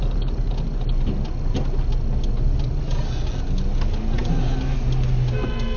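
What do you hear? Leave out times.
Steady low rumble of a car's engine and road noise heard inside the cabin.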